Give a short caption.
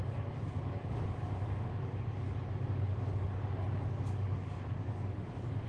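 Cummins ISL9 inline-six diesel engine of a 2011 NABI 40-SFW transit bus, heard from inside the bus, running steadily with a deep, even drone, with a few faint ticks and rattles on top.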